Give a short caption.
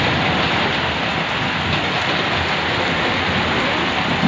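Heavy rain pouring steadily, with low rumbles of thunder swelling and fading several times.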